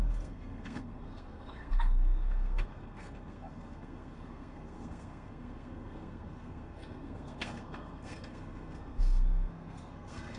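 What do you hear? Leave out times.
Mack truck's MP8 inline-six diesel engine running, heard from inside the cab.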